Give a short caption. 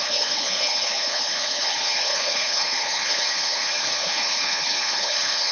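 Homemade CNC router carving wood: the spindle cutting steadily with a constant high whine, under the rush of dust extraction pulling chips through the hose at the cutter.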